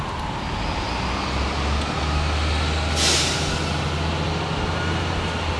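City street traffic: a heavy vehicle's engine running with a low, steady rumble, and a short, sharp hiss about three seconds in from a truck or bus air brake.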